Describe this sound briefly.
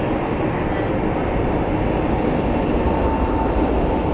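Boeing 787-9 Dreamliner's Rolls-Royce Trent 1000 jet engines at takeoff thrust as the airliner departs and climbs away.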